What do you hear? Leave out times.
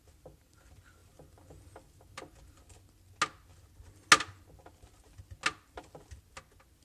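Stripped wires of a refrigerator defrost sensor being handled and twisted together by hand: scattered light clicks and ticks.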